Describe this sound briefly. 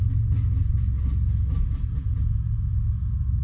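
Freight train's cars rolling past at a grade crossing.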